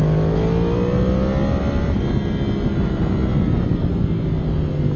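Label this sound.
motorcycle engine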